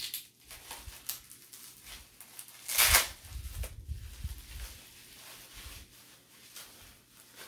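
Plastic bubble wrap crinkling and crackling in the hands as it is unwrapped, with one louder, longer rustle about three seconds in; it grows quieter near the end.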